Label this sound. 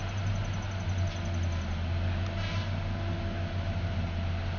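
feller buncher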